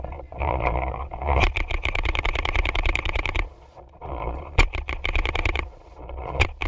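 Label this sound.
paintball gun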